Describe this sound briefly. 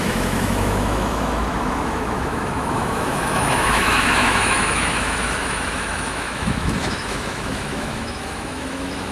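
Road traffic over a railway level crossing.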